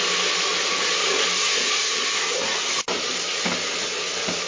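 Onion-tomato masala hissing and sizzling in hot oil in an aluminium pot as water is added, with a wooden spoon stirring it through the spices. A steady hiss, broken for an instant about three seconds in.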